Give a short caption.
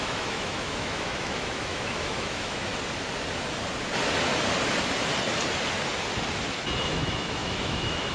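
Tsunami floodwater rushing through a town, a dense, steady roar of churning water with no distinct knocks.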